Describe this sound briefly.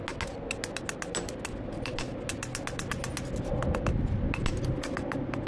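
Ball-peen hammer striking a hot piece of old file held on a steel anvil.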